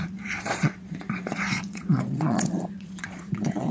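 Cat eating wet food from a metal bowl: irregular wet smacking and chewing, with a brief low wavering noise from the cat about halfway through.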